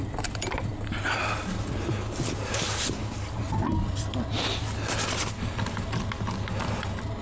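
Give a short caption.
A steady low engine hum under irregular crunching and scraping in snow as a loose car tire is handled and moved beside the car.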